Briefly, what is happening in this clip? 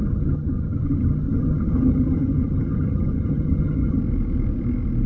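Wind buffeting a bike-mounted GoPro's microphone while cycling in city traffic, a steady heavy rumble mixed with road and vehicle noise.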